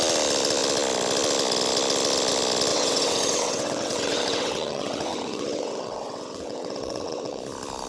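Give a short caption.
Two-stroke chainsaw cutting into a hardwood trunk at the stump.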